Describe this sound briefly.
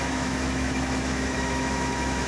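Heavy construction machinery running.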